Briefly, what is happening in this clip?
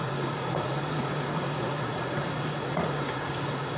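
A spoon stirring thick puto batter in a ceramic bowl.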